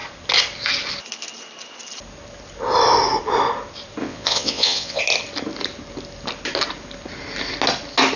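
Close-up eating sounds of spicy instant ramen: slurping and chewing noodles, with scattered short clicks and a louder noisy swell about two and a half seconds in.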